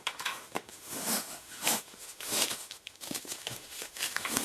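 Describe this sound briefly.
Packing tape being peeled and ripped off a cardboard box, with the cardboard flaps rustling and crinkling: a long series of irregular tearing rips and rustles.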